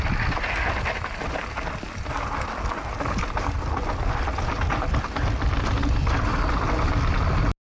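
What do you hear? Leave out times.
Mountain bike riding fast down a rocky dirt trail: wind rushing over the microphone, tyres crunching on loose stones and the bike rattling with frequent sharp clicks.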